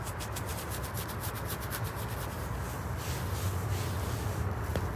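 A hand scratching quickly back and forth over a pot-bellied pig's bristly coat, about seven or eight rasping strokes a second, easing off after about three seconds. Two sharp clicks near the end.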